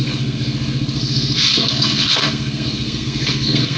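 A steady low electrical hum, with a few light clicks about two seconds in as a small regulator transistor is handled and set down on the wooden workbench.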